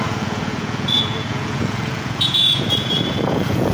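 Busy road traffic: motorcycle and bus engines running. A short high-pitched horn toot sounds about a second in and a longer one near the middle. The engine rumble gets louder toward the end.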